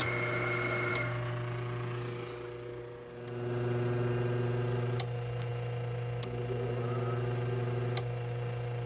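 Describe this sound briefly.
Hot tub pump motor running with a steady low hum and a higher whine that comes and goes.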